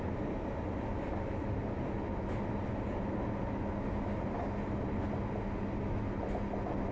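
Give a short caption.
Running sound inside a JR Hokkaido 733 series electric multiple unit's motor car at speed: a steady rumble of wheels on rail.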